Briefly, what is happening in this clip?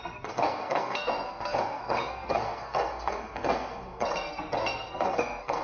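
Two long strings of rapid airsoft pistol fire.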